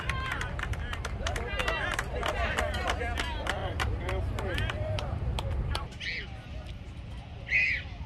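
Background chatter of several voices from players and spectators at a baseball game, over a low rumble that drops away about six seconds in. A brief sharp, high sound near the end is the loudest moment.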